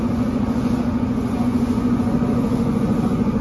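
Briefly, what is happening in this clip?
Steady hum of a motor or engine running at a constant speed.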